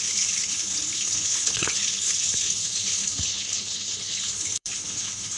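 Chicken pieces deep-frying in hot oil: a steady high sizzling hiss that slowly fades, with a light knock about one and a half seconds in.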